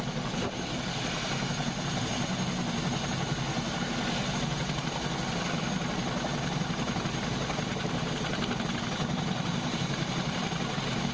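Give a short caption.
Boeing Chinook HC4 twin-rotor helicopter taxiing on the ground, its tandem rotors turning and twin turboshaft engines running steadily, with a high turbine whine over the deep rotor noise.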